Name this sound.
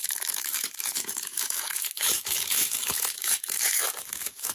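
card pack wrapper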